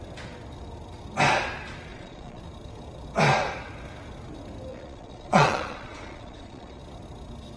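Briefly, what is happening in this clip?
A man's short, forceful exhaled grunts, one with each lift.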